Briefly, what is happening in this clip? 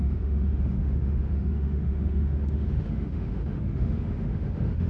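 Audi A4 1.8T's turbocharged four-cylinder engine, with a gutted catalytic converter, running at about 2,000 rpm while the car drives, heard from inside the cabin as a steady low drone with road rumble.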